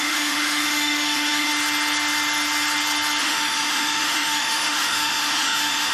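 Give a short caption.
Electric countertop blender blending mint leaves with lemon juice, salt and sugar syrup. A few light clicks of the jar and lid being handled.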